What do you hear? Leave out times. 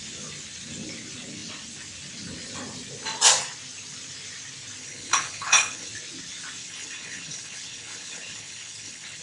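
Oil sizzling steadily around a whole fermented tilapia deep-frying in a pan, a constant bubbling hiss.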